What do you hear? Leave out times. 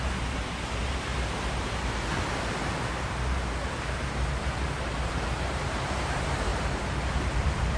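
Wind buffeting the microphone in a steady low rumble over the wash of small waves on a rocky shore.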